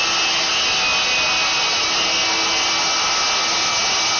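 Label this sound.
circular saw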